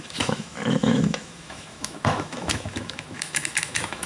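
Low-profile mechanical key switches being handled and pressed into hot-swap sockets on a Dirtywave M8: scattered small plastic clicks and taps, with one sharp click about two seconds in and a quick run of small clicks near the end.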